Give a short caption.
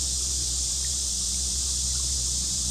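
Steady, unbroken high-pitched chorus of crickets and other insects, with a low steady rumble underneath.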